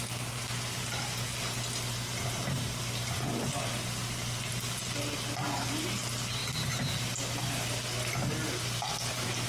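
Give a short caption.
Egg frying in a nonstick pan over a gas burner with a light sizzle, as a metal fork stirs and scrapes it, tapping against the pan now and then in sharp clicks.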